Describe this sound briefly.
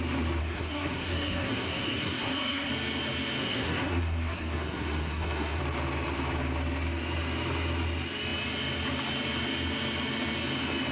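A Bajaj food processor's 600-watt motor runs continuously as carrots are pushed through its grating disc.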